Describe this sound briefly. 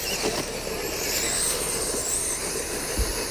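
Radio-controlled late-model race cars running laps on a dirt oval. Their motors make a high whine that rises and falls as cars pass, over a steady rush.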